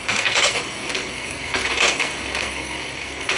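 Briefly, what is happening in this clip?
Kodak Ektapro 3000 carousel slide projector changing slides on remote command.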